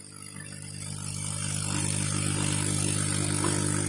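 Electric blower motor starting up, building to full speed over about a second and a half, then running with a steady hum and hiss.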